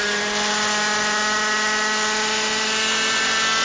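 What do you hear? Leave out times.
Thunder Tiger Raptor RC helicopter's .30 glow engine running at high revs in flight, a loud, steady engine whine that sags slightly in pitch.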